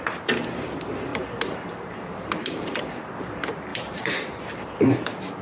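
Scattered light clicks and taps of tools and parts being handled while working under a motorcycle, with a short vocal sound about five seconds in.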